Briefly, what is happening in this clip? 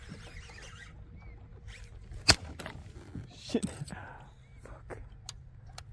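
Phone camera being handled: scattered clicks and knocks, with cloth rubbing over the microphone.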